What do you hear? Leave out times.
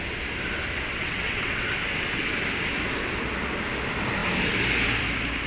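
Passenger train crossing a railway overbridge.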